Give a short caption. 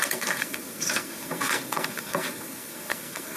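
Pocket Geranium twisty puzzle's plastic discs being turned by hand through a sequence of moves: an irregular run of small clicks and rattles as the pieces slide and snap into place.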